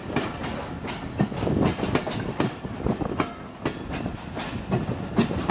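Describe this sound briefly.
Bangladesh Railway diesel locomotive 6510 passing close by at speed.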